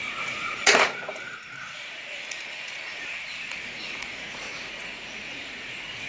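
Steady hiss with one sharp tap about half a second in and a few faint ticks, from a pencil and compass being handled on a notebook page.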